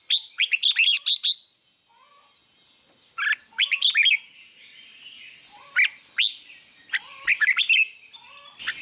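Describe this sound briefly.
Red-whiskered bulbul singing.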